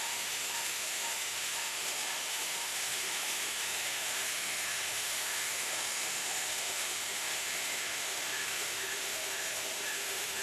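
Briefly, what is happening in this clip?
Model electric train running on sectional track: a steady whirring rattle of its motor and wheels on the rails.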